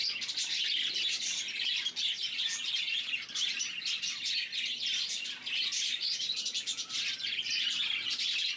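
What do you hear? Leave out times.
Several budgerigars chattering and warbling in a dense, continuous stream of quick chirps.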